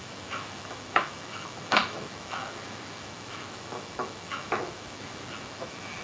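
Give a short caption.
Wooden jigsaw puzzle pieces being handled: scattered light clicks and taps as the pieces knock against each other and the tabletop.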